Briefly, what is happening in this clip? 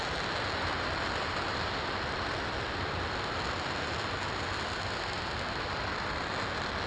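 An RS-25 liquid-hydrogen/liquid-oxygen rocket engine firing steadily on a test stand.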